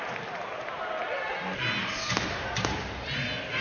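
Basketball arena sound during play: a low, steady crowd murmur, with a couple of sharp ball bounces on the hardwood court a little past halfway.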